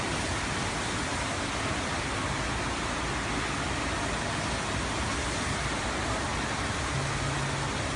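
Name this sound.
rushing water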